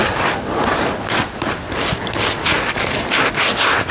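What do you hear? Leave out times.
Chip brush scrubbing wax end-grain sealer onto the cut end of a small log: faint, irregular scratchy brush strokes.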